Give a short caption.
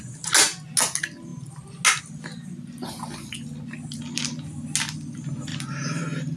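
Mouth sucking rice-field snails (tutut) in chilli sauce out of their shells: about a dozen short, sharp slurps and smacks at irregular intervals, over a steady low hum.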